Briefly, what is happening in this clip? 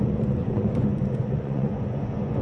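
Cabin noise of a JR Hokkaido Lilac limited express electric train running at speed, heard inside the carriage: a steady rumble of wheels on rail with a low hum and a few faint ticks.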